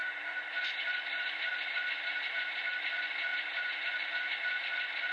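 Diesel locomotive engine sound from the DCC sound decoder of an Athearn Genesis HO-scale SD70ACe, played through the model's small speaker: a steady running drone with a thin, high whine over it and little bass, brightening slightly about a second in.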